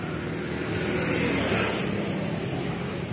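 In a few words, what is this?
motor scooter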